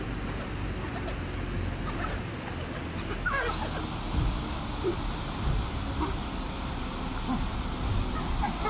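African wild dogs giving short, high-pitched squeaking calls over a steady rushing noise. The rushing noise changes abruptly about three and a half seconds in, together with the loudest squeal.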